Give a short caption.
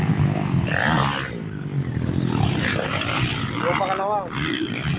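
Motocross dirt bike engines revving and running, rising and falling in pitch, mixed with spectators' voices.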